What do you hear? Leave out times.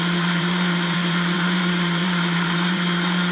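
Countertop blender running steadily, blending a protein shake: an unchanging motor hum and whir.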